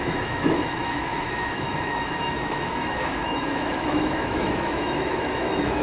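City tram running along its rails, heard from inside the car: a steady rumble with a high, steady whine over it and a single bump about half a second in.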